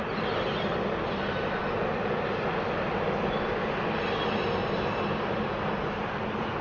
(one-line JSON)
{"title": "Shannonbridge, Central Termoelèctrica", "date": "2009-07-14 23:34:00", "description": "Peat-Fired Power Station at night", "latitude": "53.28", "longitude": "-8.05", "altitude": "37", "timezone": "Europe/Dublin"}